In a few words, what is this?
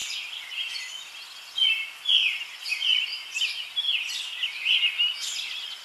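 bird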